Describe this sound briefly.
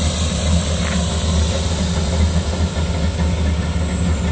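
Chevy C10's V8 idling steadily.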